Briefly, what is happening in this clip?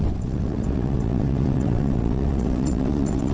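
Dog whining and panting with excitement in the back seat of a moving car, its tags jingling now and then, over the car's steady road rumble.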